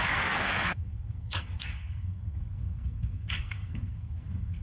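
A brief rush of noise that cuts off abruptly about a second in, then sharp clicks of snooker balls: the cue tip striking the cue ball and balls colliding as a red is potted, with a couple more clicks a little later.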